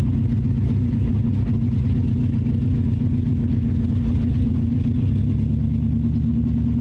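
Nissan S13 hatchback's engine running steadily under way, a loud low drone heard from inside the cabin.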